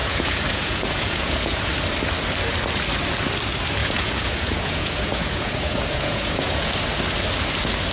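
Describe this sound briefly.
Outdoor fountain jets splashing into shallow pools: a steady hiss of falling water with many small splashes.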